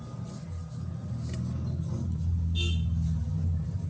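Low engine rumble of a motor vehicle, growing louder, with a brief high toot about three seconds in.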